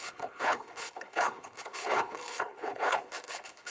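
A small metal part from a plug is scraped in about six short, rasping strokes that stop after about three seconds. This is a scratch check to see whether a coated piece is brass or steel.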